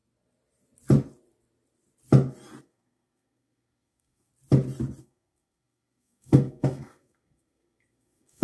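Cleaver slicing through smoked brisket, the blade knocking down on the wooden cutting board at the end of each cut: about six sharp knocks at uneven intervals, two of them close together past the middle.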